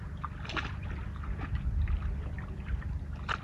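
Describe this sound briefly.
Water sloshing and splashing in irregular bursts with scattered clicks as Asian elephants move about in a pool, over a steady low rumble.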